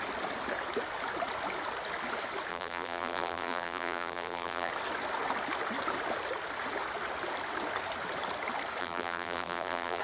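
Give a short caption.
The Spree river rushing: a steady, even water noise with no breaks.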